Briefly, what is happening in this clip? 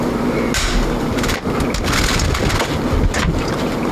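Chef's knife cutting a head of green cabbage on a plastic cutting board: irregular crisp crunches through the leaves and knocks of the blade on the board, with the rustle of the cabbage being handled.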